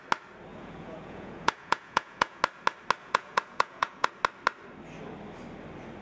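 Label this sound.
chasing hammer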